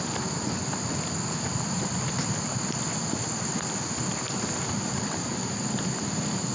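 Steady high-pitched insect chirring over a low, even rumble, with a few faint ticks.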